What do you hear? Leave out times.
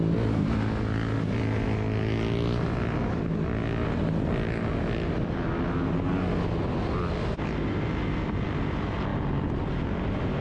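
Dirt bike engine running under way, its pitch rising and falling repeatedly as the throttle is worked, over a steady low rush.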